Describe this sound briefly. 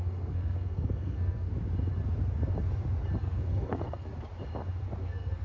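Acela high-speed trainset rolling slowly into the station, a steady low rumble, with wind buffeting the microphone.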